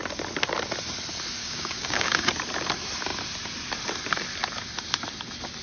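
Fine sand pouring from a plastic bag into a plastic bucket: a faint, even hiss with small crinkles and ticks from the bag.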